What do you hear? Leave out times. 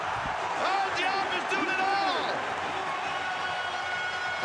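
Basketball arena game sound: steady crowd noise with sneakers squeaking in short chirps on the hardwood court and a ball bouncing.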